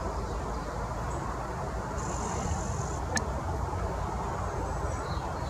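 Steady low rumble of distant traffic. A faint high thin call sounds for about a second a little past two seconds in, and there is one sharp tap just past the middle.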